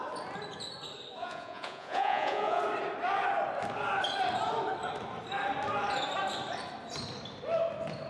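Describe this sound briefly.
Basketball game sounds in a gym: a ball dribbling on the hardwood floor and sneakers squeaking, with players and bench shouting.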